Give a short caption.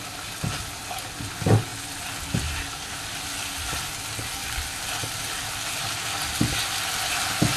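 Spice paste with whisked yogurt sizzling in oil in a non-stick kadai while it is stirred and fried down until the oil separates. A steady sizzle.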